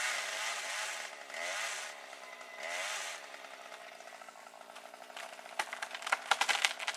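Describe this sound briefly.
Chainsaw idling quietly.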